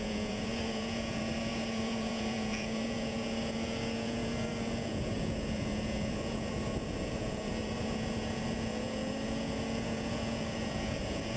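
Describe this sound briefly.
Sport motorcycle engine running at track speed, its note drifting down and stepping lower a few times through the corners, under heavy wind and tyre-road rush on a camera mounted low by the front wheel.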